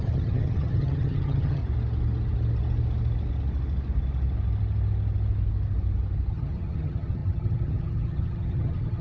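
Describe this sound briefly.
Inside the cabin of a 1958 Edsel Citation under way: its 410 V8 engine and tyre and road noise as a steady low drone.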